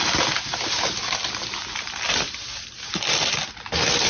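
White tissue paper packing crinkling and rustling as it is pulled out of a new leather tote bag. The rustling comes in several short bursts.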